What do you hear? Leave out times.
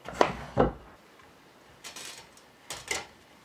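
Wooden boards handled on a wooden plank floor.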